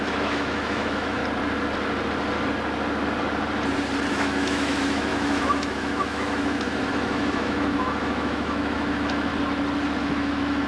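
Boat's engine running steadily under way, a constant droning hum over the wash of water and wind.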